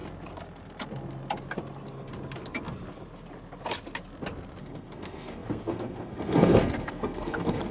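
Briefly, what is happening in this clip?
Pickup truck plowing snow, heard from inside the cab: the engine runs low and steady under scraping and rattling, with scattered knocks and bumps.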